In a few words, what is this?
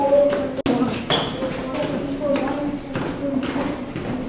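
footsteps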